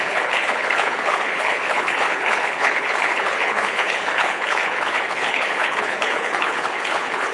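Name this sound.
applause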